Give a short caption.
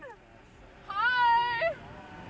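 A young woman's voice: a few short spoken fragments.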